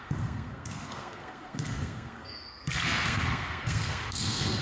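A volleyball struck again and again in forearm-pass drills, about five sharp hits, each echoing through a large sports hall.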